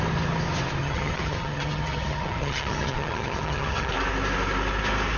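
Low background rumble that swells toward the end, with a few faint clicks.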